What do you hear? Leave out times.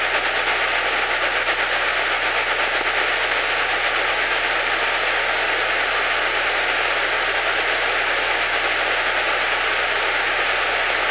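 Steady hiss of static on the aircraft's radio and intercom audio, unbroken and even. It is the radio hissing fault that the crew suspected came from a headset jack.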